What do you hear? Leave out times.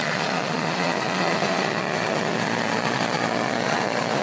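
Several pit bikes racing, their small single-cylinder engines revving up and down through the gears and overlapping one another.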